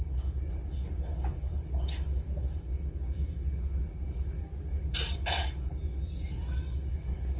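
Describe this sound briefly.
Steady low rumble.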